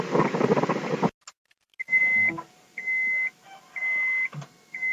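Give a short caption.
Turbocharged Honda S2000's 2.0-litre four-cylinder engine pulling hard near redline at wide-open throttle, its revs falling as the throttle is closed.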